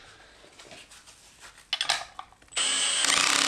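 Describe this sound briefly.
Cordless drill-driver on a low setting, running the assembly bolts of a three-piece wheel in crosswise.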